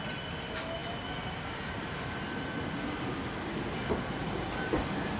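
Tram rolling past close by: steady rumble of steel wheels on the rails with a thin, high-pitched wheel squeal, and two short knocks about four and five seconds in.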